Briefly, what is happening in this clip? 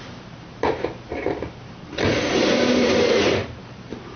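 Cordless power screwdriver driving screws through plywood to mount a rotisserie motor, in two runs.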